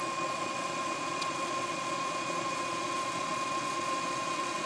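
Steady mechanical whirring, like a running fan or small motor, with a constant high whine and no change in level.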